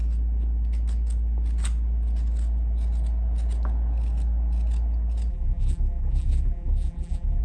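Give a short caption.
Spoon scraping the peel off fresh ginger root on a wooden cutting board: many short scratchy strokes and clicks, over a steady low hum.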